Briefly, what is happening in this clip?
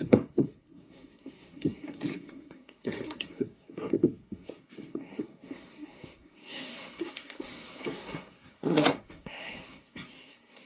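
Water sloshing and splashing in a plastic bucket as hands work a spool of monofilament fishing line soaking in it, getting the line that slipped off back onto the spool; irregular splashes and knocks.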